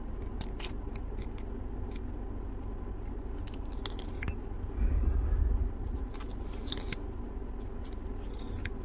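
Hobby knife blade scraping around the cut end of a brass stuffing tube to deburr it: a few faint, scattered scratchy scrapes and clicks.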